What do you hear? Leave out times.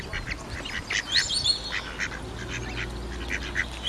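Ducks quacking repeatedly at a pond in quick, chattering runs of calls.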